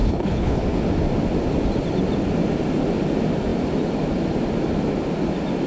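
Steady wash of ocean surf on the beach, with wind on the microphone.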